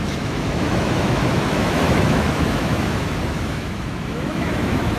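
Ocean surf breaking and washing up a sand beach, with wind buffeting the microphone. The wash swells about two seconds in and eases off near four seconds.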